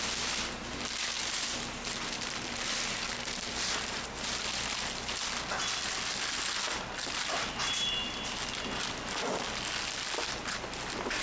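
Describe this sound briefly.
Waffle-making work at a shop counter: a few sharp knocks and clicks, with stretches of rustling and crinkling like paper or wrapping being handled.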